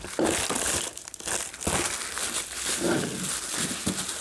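Bubble wrap crinkling and rustling as it is unwrapped by hand, in irregular bursts, with a sharp crackle just under two seconds in.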